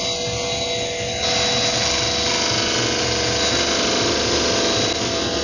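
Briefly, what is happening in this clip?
Homemade disc sander's electric motor running steadily, with a held hum, as pieces of wood are pressed against the spinning sanding disc.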